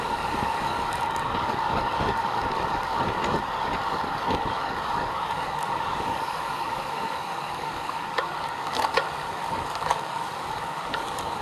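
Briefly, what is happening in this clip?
Road bicycle riding on asphalt, heard from a camera mounted on the bike.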